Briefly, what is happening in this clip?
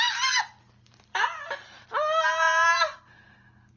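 A young woman's high-pitched excited squeals.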